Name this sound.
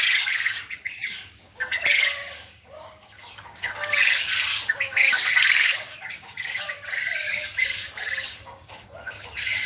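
quail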